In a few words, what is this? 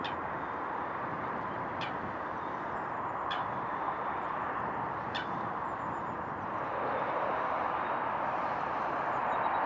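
bird call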